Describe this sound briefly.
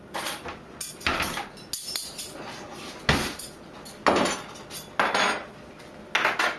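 Metal spoons clattering against a kitchen countertop, in a series of clatters and sharp knocks mixed with longer rubbing and handling noises.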